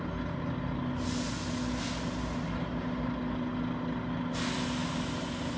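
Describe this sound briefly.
Heavy truck's diesel engine running steadily.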